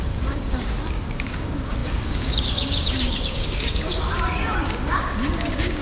ratingen west, spielplatz in siedlung
spielplatz zwischen wohnhauskästen
morgens - das überfliegen des stetem flugverkehrs
project: :resonanzen - neanderland soundmap nrw: social ambiences/ listen to the people - in & outdoor nearfield recordings